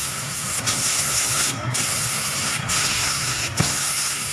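Pressurised spray hissing steadily while the dirty valve body of an automatic transmission is cleaned, broken by three short gaps.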